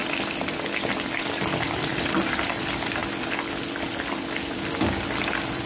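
Spiced, batter-coated prawns deep-frying in a pan of hot oil: a steady sizzle full of small crackles and pops. In the last two seconds a slotted metal spoon stirs them, with a couple of dull knocks.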